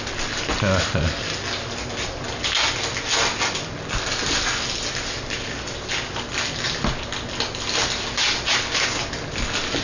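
Chrome soccer trading cards being flicked and slid through by hand from a freshly opened stack: soft papery swishes and ticks at irregular intervals, the sharpest about two and a half seconds in and again near the end. A brief low voice sound about half a second in.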